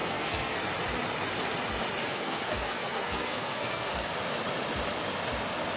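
A small waterfall pouring over stone ledges into a shallow pool: a steady, even rush of falling water.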